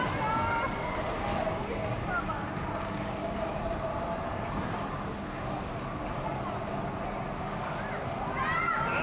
Gyumri, Arménie - Attraction park
Children, playing in an attraction park. Bumper cars and roller coaster. Armenian people is so kind that in the bumper cars area, they don't cause accidents ! This park so ramshackle, welcoming very poor people, that I was near to cry.